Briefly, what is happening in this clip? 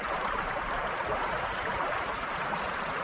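Shallow stream water running, a steady rushing babble.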